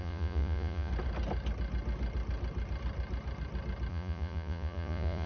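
A sailboat's auxiliary engine idling with a low, pulsing rumble while manoeuvring to dock, with a faint whine rising in pitch near the end.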